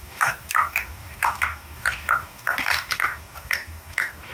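Large plastic Mega Bloks building blocks clacking against each other as they are handled and stacked: about a dozen sharp clicks at irregular spacing.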